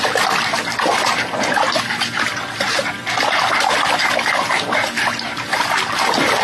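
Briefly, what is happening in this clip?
Water splashing and trickling in an irregular patter.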